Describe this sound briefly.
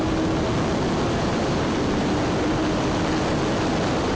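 Kawasaki Z1000SX (Ninja 1000) inline-four engine running at highway cruising speed, its pitch gently rising and dipping, under heavy wind rush on the microphone.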